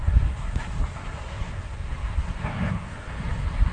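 Wind buffeting the microphone in an irregular low rumble.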